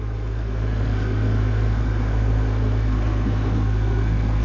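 Motorboat engine running steadily, heard on board: a loud, even low drone with a rushing noise over it that builds slightly in the first second and then holds steady.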